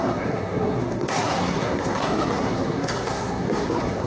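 Badminton hall ambience: a low steady background with four sharp clicks, each less than a second after the last.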